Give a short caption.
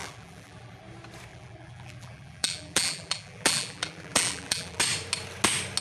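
Hammer blows on a cold chisel set into the steel upper strut mount (shock support) of a Toyota Agya, cutting through its spot welds to free the cap.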